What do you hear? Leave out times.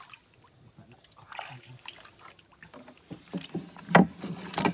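Wet fish slapping and thudding against the bottom of a wooden boat as they are handled, with scattered knocks on the hull.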